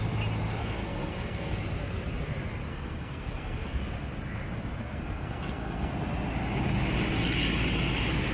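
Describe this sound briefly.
City road traffic running steadily.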